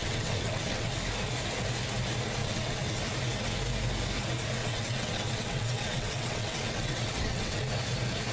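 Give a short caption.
1967 Chevelle's V8 idling steadily on a freshly installed distributor, vacuum advance disconnected, while its ignition timing is set with a timing light.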